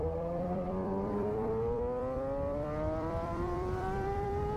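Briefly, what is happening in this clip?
Kawasaki superbike's inline-four engine riding along, its pitch rising and falling smoothly with the throttle and jumping abruptly at a few gear changes.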